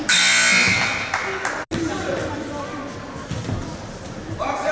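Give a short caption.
Indoor youth basketball game: a ball bouncing on the hardwood court and players and spectators calling out.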